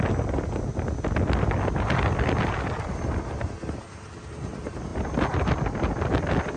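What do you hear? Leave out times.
Can-Am Maverick 1000 side-by-side driving over sand dunes, its V-twin engine running under wind buffeting on the microphone.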